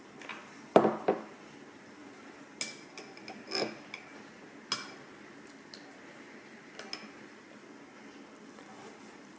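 A drinking glass knocked down onto a table about a second in, then a long spoon clinking against the glass several times as slush is scooped from it.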